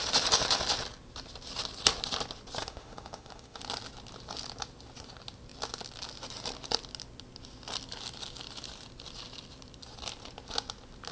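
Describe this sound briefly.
Paper craft pieces being handled: scattered rustling, crinkling and small taps.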